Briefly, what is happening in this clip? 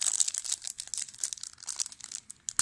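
Foil wrapper of a 2000 Topps Season Opener football card pack being torn open and crinkled.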